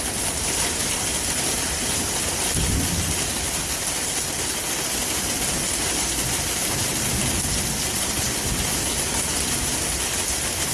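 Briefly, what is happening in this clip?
Steady hiss of heavy rain falling in a thunderstorm.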